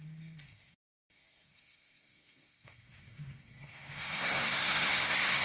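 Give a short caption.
Spiced liquid poured into a hot pan of fried shol fish and potatoes sizzles loudly.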